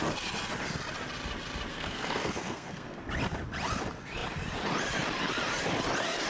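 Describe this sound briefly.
Arrma Kraton 6S BLX RC truggy driven hard on loose dirt: its brushless motor whines, rising and falling in pitch as the throttle is worked, over the hiss of tyres spinning and throwing dirt.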